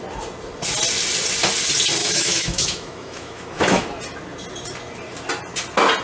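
Kitchen sink tap running in a steady hiss for about two seconds, starting about half a second in and cut off, followed by a few sharp knocks of kitchenware.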